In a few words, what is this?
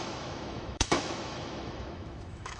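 rifle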